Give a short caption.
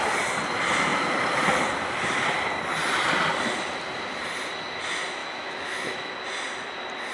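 Light rail tram passing on the Hudson-Bergen line, its steel wheels squealing faintly on the rails over a steady running rush.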